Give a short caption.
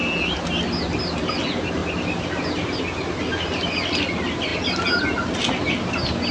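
A flock of White-crested Black Polish chickens chattering with many short, high chirps and clucks, over rustling in wood-shaving litter, with a few sharp taps.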